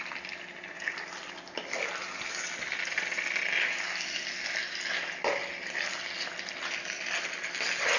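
Wooden spatula stirring chunks of duck, pineapple and tomato through thick curry paste in a hot wok, with soft scraping and a light sizzle underneath. A single sharp tap about five and a half seconds in, the loudest sound, is the spatula knocking against the wok.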